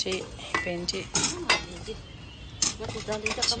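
Stainless steel bowls, lids and serving spoons clinking and knocking together as food is dished out, with several sharp ringing strikes of metal on metal.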